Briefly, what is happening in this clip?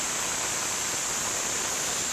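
Small Harbor Freight corded electric breaker hammer (jackhammer) running flat out, its chisel hammering and chipping into a cast iron bathtub.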